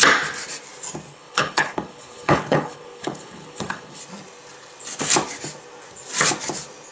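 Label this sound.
knife chopping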